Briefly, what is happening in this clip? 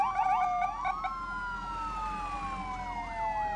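Several emergency-vehicle sirens sounding at once.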